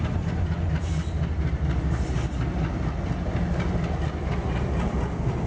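WDG-3A diesel locomotive hauling an express train past close at speed without stopping: a steady low engine rumble with the wheels clicking over rail joints as the locomotive and coaches go by. Two short hisses about a half and two seconds in.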